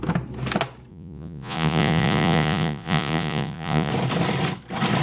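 Electric food processor running, its blade chopping almonds, dates and cocoa into a crumbly mix. A few clicks come first, then the motor starts under two seconds in, dipping briefly a few times.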